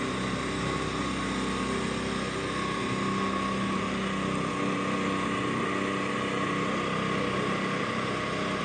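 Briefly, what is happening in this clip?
A small engine running steadily at a constant pitch, with a thin steady whine above it.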